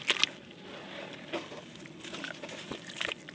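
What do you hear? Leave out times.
Wet, gritty sand-concrete being squeezed and crumbled by hand in a basin of water: irregular splashing and sloshing as handfuls of wet grit drop back into the water.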